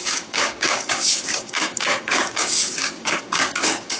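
A deck of tarot cards being shuffled overhand: a faint, quick run of soft card slaps and flicks, about three to four a second.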